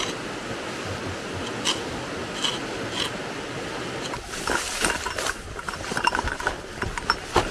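Ayahuasca vine being scraped and rubbed against a stone in shallow river water, faint scraping with scattered small clicks that come more often in the second half.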